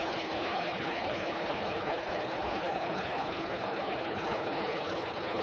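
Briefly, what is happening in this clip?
Jet airliner engines running steadily: an even, unbroken noise with a steady tone through it.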